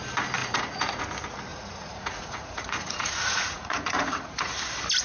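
Irregular light clicks and taps, a few louder ones in the second half, with a soft rustle about three seconds in.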